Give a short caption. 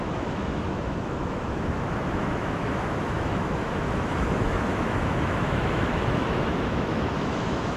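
Steady rushing road and wind noise of a car driving, even in level with only slight slow swells.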